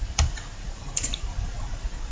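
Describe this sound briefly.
About five sharp, irregularly spaced clicks of a computer mouse and keyboard as hash symbols are deleted line by line in a text file.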